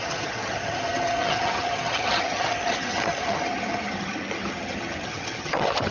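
HO scale model diesel locomotive running along the track, its small electric motor giving a steady whine over the rumble of wheels on rail; the whine drops away about three and a half seconds in. A few sharp clicks come near the end.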